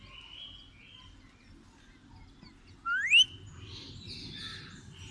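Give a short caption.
Rose-ringed parakeet calling, with soft chirps throughout.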